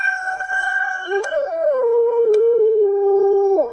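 Wolf howling: long, drawn-out howls, a second lower howl joining about a second in and sliding down in pitch as it ends near the end.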